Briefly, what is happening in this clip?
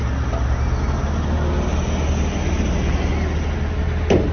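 Heavy diesel engine of a Hyundai dump truck running hard.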